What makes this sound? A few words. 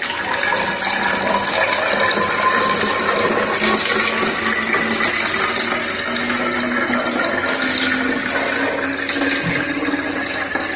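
pouring water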